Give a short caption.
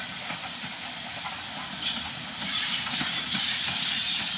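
LMS Ivatt Class 4MT 2-6-0 steam locomotive No. 43106 drawing closer, growing slowly louder.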